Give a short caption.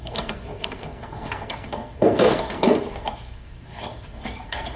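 Irregular light metallic clicks and clinks as loosened head bolts are unscrewed and lifted out of a Briggs & Stratton L-head lawn mower engine's cylinder head, with a few louder clinks as bolts are handled and set into a cardboard template.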